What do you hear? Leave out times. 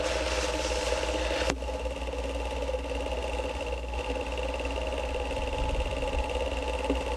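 Steady hum and hiss with a few held tones and no separate events.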